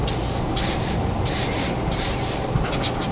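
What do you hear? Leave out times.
Felt-tip marker (Prismacolor) dabbing and dragging short strokes on paper.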